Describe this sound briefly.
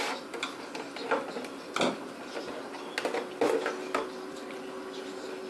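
Plastic clicks and knocks from a Mercedes W169 instrument cluster's plastic housing being unscrewed and prised apart with a screwdriver.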